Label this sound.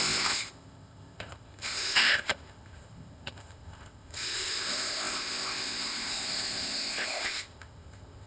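drill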